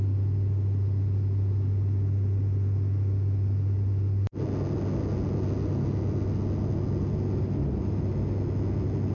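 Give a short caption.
Propeller airliner's engines and propellers droning steadily in the cabin right beside the propeller, a loud low hum with a strong steady tone.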